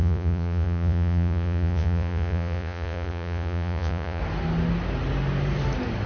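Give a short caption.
Water sloshing and trickling as a plastic gold pan is shaken and dipped in a tub of water to wash away black sand, with a few small clicks and splashes. Under it runs a steady low motor rumble.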